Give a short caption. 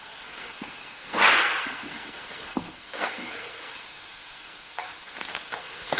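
PVA wood glue squeezed from a plastic squeeze bottle.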